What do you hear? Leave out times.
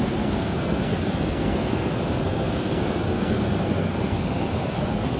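Steady rush of wind and engine noise inside a transport aircraft's cargo hold, flying with its rear ramp open.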